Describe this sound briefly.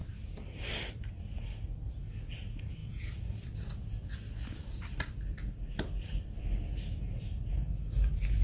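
Oracle cards being laid one by one onto a pile on a cloth: scattered soft clicks and paper slides.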